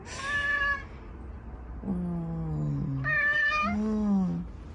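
A grey cat meowing loudly, four drawn-out meows that alternate higher and lower in pitch. The cat is agitated by an unfamiliar patch of light on the ceiling.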